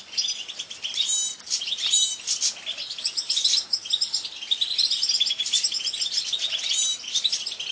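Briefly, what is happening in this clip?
Several European goldfinches singing and twittering together.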